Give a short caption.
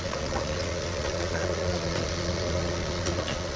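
Chapli kababs sizzling in a wide pan of bubbling hot oil, with a few sharp clicks of spatter and the spatula on the pan. A steady engine-like hum runs underneath.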